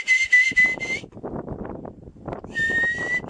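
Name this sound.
whistle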